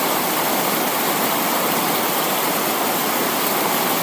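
Steady, even rushing noise of water, with no rise and fall of breaking waves.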